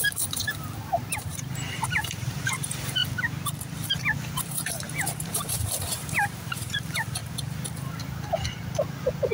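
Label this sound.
francolin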